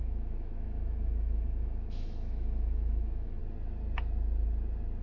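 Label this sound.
traffic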